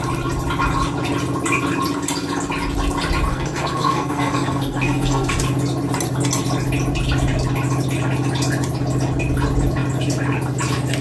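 Small sticky clicks and light taps as a coarse ground chicken-and-bread paste is emptied from a steel mixer-grinder jar onto a steel plate and pressed with the fingers, over a steady low hum.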